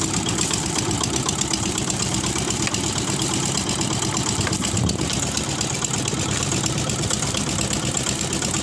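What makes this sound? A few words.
boat engine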